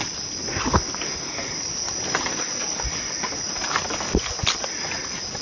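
Steady high-pitched drone of night insects in tropical forest, with scattered soft footsteps through undergrowth and two sharp snaps close together about four seconds in.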